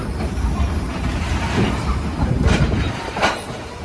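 NZR Ab class 4-6-2 steam locomotive and tender rolling slowly past at close range, with a few sharp knocks in the second half. Heavy wind buffets the phone microphone as a low rumble that eases about three seconds in.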